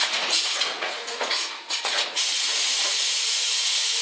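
Shin Heung SHPF-400 automatic punching and wire-forming binding machine running: an irregular clatter of metal knocks from its mechanism for about two seconds, then a steady hiss from about two and a half seconds in.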